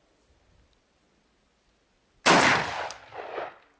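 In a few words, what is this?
shotgun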